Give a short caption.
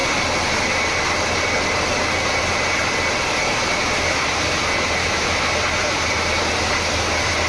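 Borewell drilling rig running steadily: a continuous low engine drone under an even hiss, with no change in pace.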